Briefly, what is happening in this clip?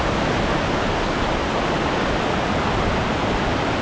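Steady rush of water tumbling over boulders in a shallow rocky river, with the roar of a high waterfall upstream.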